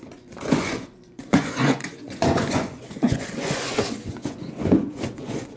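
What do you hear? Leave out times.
Cardboard case and sealed trading-card boxes being handled: irregular scraping and rustling of cardboard.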